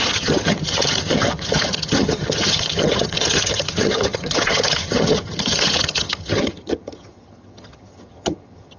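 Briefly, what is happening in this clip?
Slime being squished and stretched by hand, making a dense stream of sticky crackles and pops.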